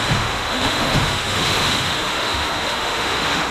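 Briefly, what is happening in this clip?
Water rushing down an enclosed body waterslide tube as a rider slides through it: a loud, steady rush with a deep rumble underneath.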